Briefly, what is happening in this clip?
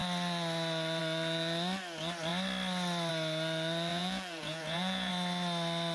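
Husqvarna 395 XP two-stroke chainsaw at full throttle, ripping lengthwise along a log to saw a plank.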